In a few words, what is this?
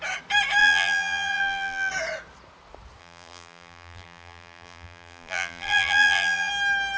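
rooster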